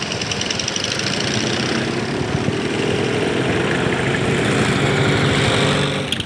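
Engines of a group of motorcycles and a Vespa scooter running and pulling away together, growing gradually louder with a slight rise in pitch, then cutting off abruptly near the end.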